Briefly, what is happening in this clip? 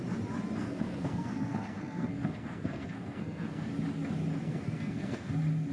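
Passenger coaches of a steam-hauled train passing close by at speed, wheels clattering over rail joints with a heavy rumble. The noise dies away as the last coach goes by.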